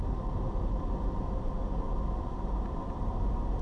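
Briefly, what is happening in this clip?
A car driving, its engine and road noise heard from inside the cabin as a steady rumble.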